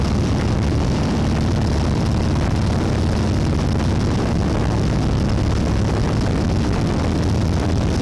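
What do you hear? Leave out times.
Motorcycle engines running steadily at highway cruising speed, with wind rushing over the microphone; very loud, close to clipping.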